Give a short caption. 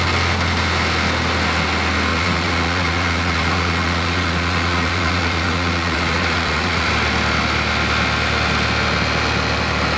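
Single-engine Cessna's piston engine and propeller running at taxi power, heard from inside the cabin as a steady drone.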